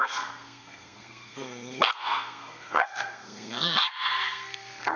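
Puppy barking: about five short, sharp barks, roughly a second apart.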